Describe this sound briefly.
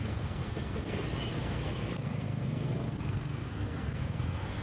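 Steady low rumble of street traffic and motorbikes, with the general background noise of a busy market.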